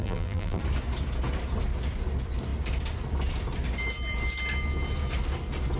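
Tourist road train rolling over cobblestones: a steady low rumble with scattered rattling clicks from the carriages. About four seconds in, a short high ringing tone sounds twice, lasting about a second.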